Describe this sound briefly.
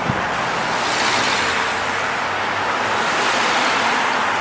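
Steady rush of street traffic and air noise heard from a moving bicycle in slow city traffic.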